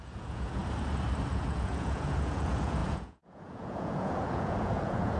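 Road traffic: cars idling and creeping forward in a queue, a steady low rumble of engines and tyres. It cuts out briefly a little past halfway, then resumes.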